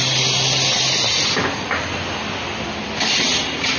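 A steady loud hiss with a low hum under it. The hiss drops away for about two seconds in the middle, with a couple of sharp clicks as it does, then comes back.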